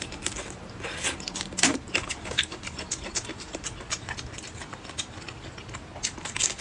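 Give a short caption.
Close-up mouth sounds of a person eating spicy noodles.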